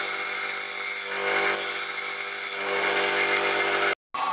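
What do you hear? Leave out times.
An electric grinding motor starts up and runs steadily while a drill bit is sharpened against the abrasive wheel.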